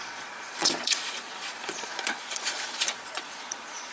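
Plastic trim clips and the felt trunk-lid liner of a Honda Accord being worked by hand: a sharp click about a second in, then a few softer clicks and rustles.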